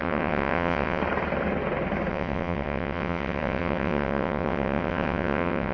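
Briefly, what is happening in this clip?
Helicopter flying by at a distance.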